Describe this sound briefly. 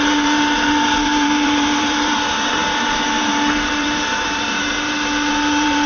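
Cop Rose window-cleaning robot running on the glass.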